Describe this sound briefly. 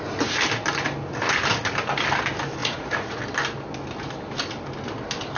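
Baking parchment rustling and crinkling.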